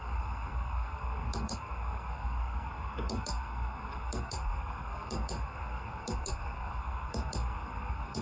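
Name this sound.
computer mouse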